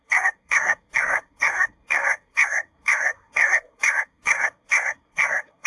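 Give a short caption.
See-see partridge calling.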